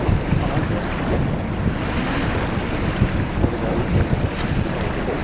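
Wind buffeting the camcorder microphone over open water, a steady rushing noise with a low rumbling flutter and the wash of small waves.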